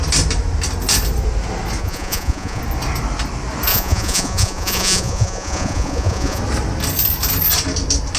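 Steel safety chain rattling and clinking as it is pulled along and laid on a tow dolly's metal frame, a string of irregular sharp jingles over a steady low rumble.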